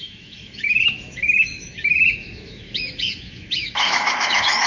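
A bird chirps three times in quick succession, then a few shorter chirps. About four seconds in, the model tractor's small motor starts abruptly and runs with a loud, steady buzz.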